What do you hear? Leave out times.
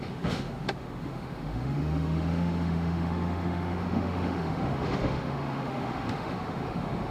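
2002 GMC Envoy driving slowly, with steady tyre and road noise and the engine note coming up and falling back several times.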